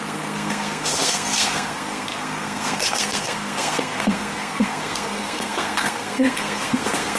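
Rustling of bedding and light taps and clicks as a plastic toy crocodile is handled on the bed. There are a few short squeaks in the second half.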